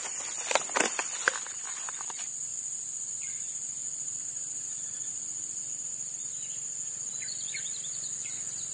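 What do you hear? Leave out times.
Steady high-pitched drone of insects.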